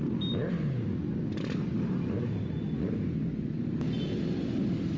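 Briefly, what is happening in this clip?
Motorcycle engines running at low speed in slow, packed traffic. The rider's own Kawasaki Z800 inline-four sits closest.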